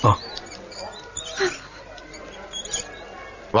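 Film dialogue: a voice finishes speaking just after the start, then a quiet pause with faint room tone and one brief soft noise about one and a half seconds in, and a man's voice begins again near the end.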